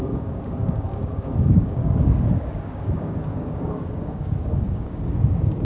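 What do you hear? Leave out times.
Wind buffeting the camera's microphone: an uneven low rumble that swells and drops in gusts, strongest in the later part.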